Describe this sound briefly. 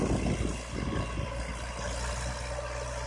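BC404 40 hp tractor's engine running steadily under load as it pulls a plough through the soil.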